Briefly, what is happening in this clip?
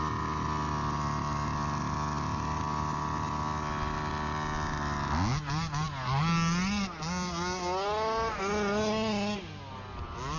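Small 29cc two-stroke petrol engine of an HPI Baja 5B RC buggy running at a steady speed.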